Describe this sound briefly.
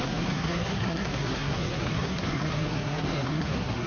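Falcon 9 rocket's nine Merlin engines firing at liftoff.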